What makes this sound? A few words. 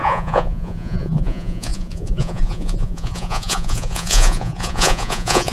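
foil wrapper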